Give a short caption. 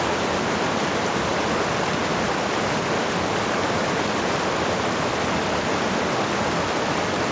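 Rocky stream rushing over boulders in small cascades: a steady, even rush of water.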